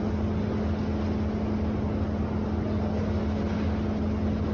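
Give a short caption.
Ambient noise of an apartment-block alley: a steady low machine hum with one constant pitched tone in it, unchanging throughout.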